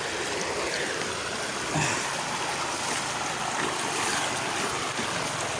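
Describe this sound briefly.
Shallow stream flowing over rocks, a steady rushing burble of water.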